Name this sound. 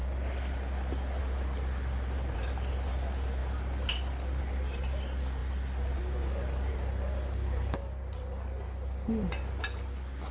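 cutlery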